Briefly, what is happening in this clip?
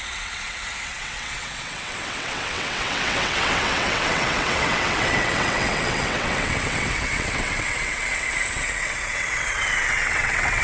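Isuzu NHR55's turbocharged four-cylinder diesel running on the road, heard from inside the cab with the engine cover open. It is a steady engine hum with the turbo's thin high whistle gliding up and down.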